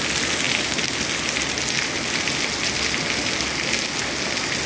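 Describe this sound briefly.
Heavy rain pouring steadily onto a wet street and its puddles: an even hiss of dense, pattering drops.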